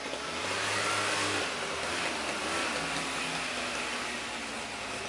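ATV engine revving up and down as the quad is ridden past.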